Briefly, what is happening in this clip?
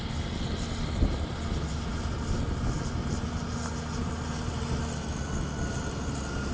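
Steady rumble of distant aircraft engine noise with gusty wind on the microphone.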